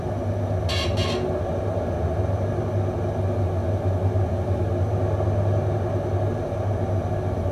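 Electric potter's wheel running steadily with a low motor hum, wet clay spinning against the potter's hands with a steady rushing noise over it.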